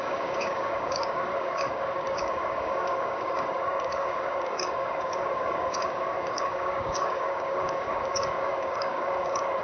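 A Rad Power RadMini fat-tire electric bike cruising on pavement makes a steady, even whine. Light irregular ticks sound over it about once or twice a second.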